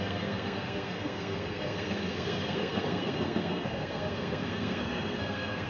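Intermodal container wagons of a freight train rolling past close by: a steady rumble and rattle of wheels on rail, with steady tones running through it.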